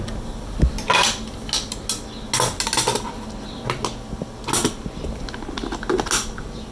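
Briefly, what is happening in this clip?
About a dozen scattered sharp clicks and taps from a Canon DS-8 Super 8 film camera being handled.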